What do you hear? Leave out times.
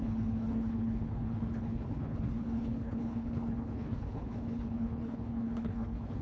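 Car driving along a road, heard from inside the cabin: a steady engine hum with low tyre and road rumble.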